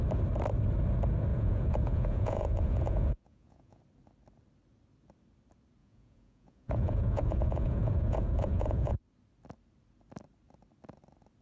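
Low rumble of a moving car heard from inside the cabin, with scattered knocks and rattles. It cuts out abruptly about three seconds in, comes back from about seven to nine seconds, and cuts out again. In the gaps there are only faint clicks.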